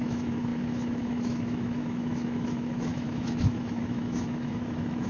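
A steady low hum with faint scattered ticks, and one soft thump about three and a half seconds in.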